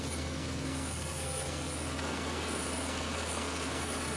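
Wheel loader's diesel engine running steadily, heard from inside the cab, with a faint high whine coming and going.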